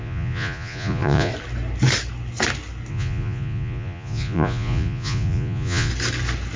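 A person eating close to the microphone: chewing and biting, with a few sharp clicks and knocks, the loudest about a second in, over a low steady hum.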